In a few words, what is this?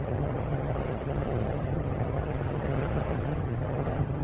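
volcano eruption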